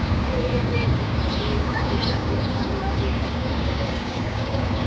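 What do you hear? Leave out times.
Small birds chirping, many short quick calls, over a steady low background rumble.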